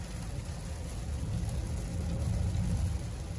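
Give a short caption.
Inside a car driving on a rain-soaked highway: a steady low rumble of tyres and engine, with a hiss of rain and road spray.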